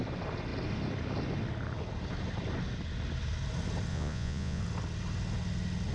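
Harley-Davidson V-twin motorcycle engine running at cruising speed, with wind rushing over the microphone. Its note settles into a steady hum about halfway through.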